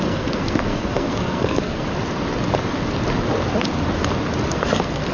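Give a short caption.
Steady rain falling on wet ground and grass, an even hiss with scattered sharper drip ticks over it.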